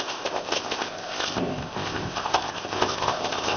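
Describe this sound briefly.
Plastic snack bag crinkling steadily as it is pulled open and handled and a hand rummages inside.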